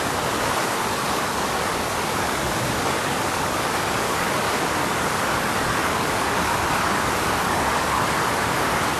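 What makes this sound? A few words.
hiss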